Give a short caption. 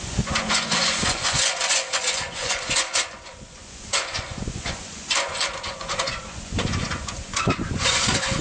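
Aluminum extension ladder being lifted and shifted sideways: repeated irregular metal clanks and knocks as its rails and rungs shift and settle.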